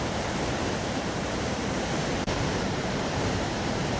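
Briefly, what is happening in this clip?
Waterfall and whitewater rapids pouring through a narrow rock gorge: a loud, steady rush of water that holds even throughout.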